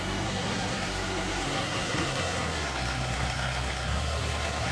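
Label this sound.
backhoe loader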